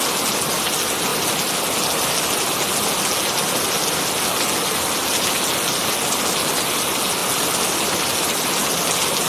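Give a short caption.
Steady rain falling, an even hiss of many drops that holds at one level throughout.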